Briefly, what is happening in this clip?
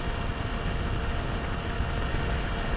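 Flight noise of a HawkSky radio-controlled electric plane, heard from its onboard camera: wind rushing over the microphone with the steady whine of the motor and propeller.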